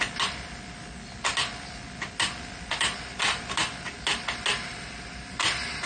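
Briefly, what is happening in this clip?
Rotary selector knob of a Philips T12R630 transistorised black-and-white TV being turned by hand, clicking through its detents.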